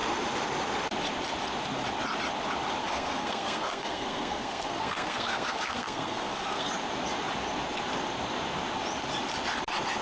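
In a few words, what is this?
knife cutting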